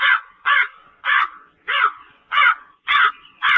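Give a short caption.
A crow cawing.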